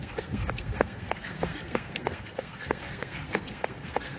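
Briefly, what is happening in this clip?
Running footsteps on a rubberized running track, a quick, even rhythm of foot strikes, over a low rumble.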